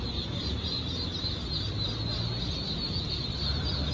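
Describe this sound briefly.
A dense chorus of many newly hatched ducklings peeping, high-pitched chirps overlapping without pause, over a steady low rumble.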